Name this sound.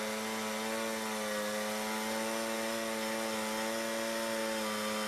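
band sawmill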